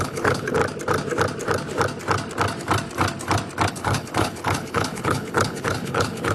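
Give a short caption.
Homemade single-cylinder engine, its piston pulsed by a timer-switched electromagnetic coil, turning a crank and plastic flywheel.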